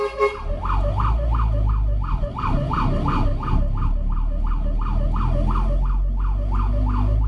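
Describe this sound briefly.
Fire truck's siren yelping in fast, even cycles over the truck's steady engine hum, heard from inside the cab.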